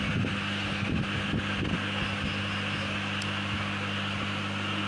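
Steady electrical hum with hiss over it from a running homemade FM transmitter setup. A handful of low knocks come in the first two seconds.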